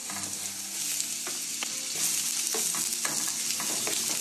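Onion half-rings frying in olive oil in a pan: a steady sizzle, with scattered clicks of a utensil stirring them.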